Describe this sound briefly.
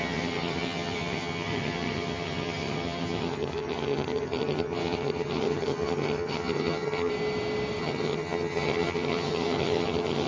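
KC-135 Stratotanker's CFM56 turbofan jet engines running as the tanker taxis.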